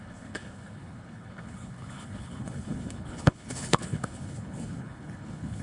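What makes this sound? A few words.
soccer ball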